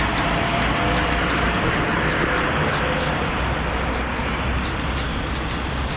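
Road traffic on a wet road in heavy rain: a steady hiss of rain and tyres on wet tarmac over a low, fluctuating rumble of wind on the microphone.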